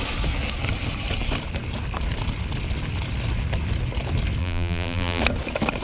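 Heavy wind buffeting on the camera microphone from a mountain bike riding fast down a rough trail, with tyres crunching over the ground and the bike rattling in frequent short irregular clicks.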